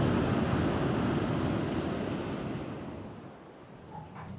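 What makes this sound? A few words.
ocean waves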